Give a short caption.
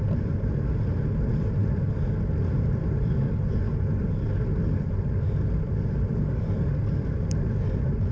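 Steady low rumble of wind buffeting the microphone of a camera on a bicycle being ridden along a tarmac road, mixed with tyre noise on the asphalt.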